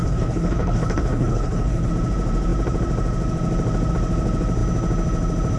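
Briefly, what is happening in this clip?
Helicopter in flight, its rotor and turbine running steadily, with a constant high whine over a rapid low beat.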